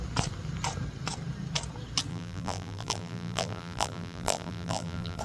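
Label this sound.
footsteps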